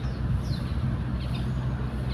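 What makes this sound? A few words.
birds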